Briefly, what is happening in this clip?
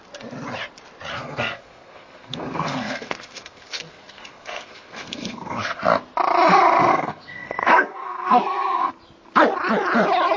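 Dog growling in repeated rough bouts while it grips and worries a plush teddy bear in play.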